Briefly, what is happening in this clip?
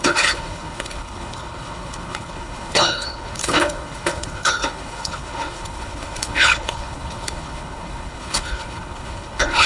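Bacon frying on a Blackstone steel griddle.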